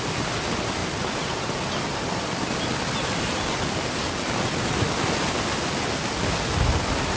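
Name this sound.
hiss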